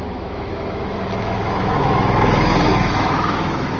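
A motor vehicle passing on the road, its engine and tyre noise growing louder to a peak about two and a half seconds in, then fading.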